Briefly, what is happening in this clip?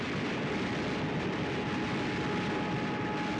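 Dense, continuous battle din of anti-aircraft gunfire, explosions and aircraft engines during an air attack on a carrier, with sustained pitched tones coming and going over it.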